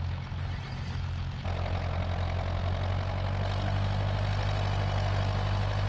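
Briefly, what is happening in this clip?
Tractor diesel engine working in the field.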